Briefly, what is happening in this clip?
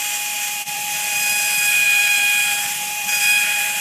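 Dremel rotary tool running with a steady high whine while its engraving bit grinds into a clear disc. The grinding swells and fades as the bit is worked along the pattern. The sound cuts out abruptly a few times.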